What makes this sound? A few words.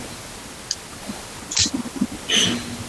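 clicks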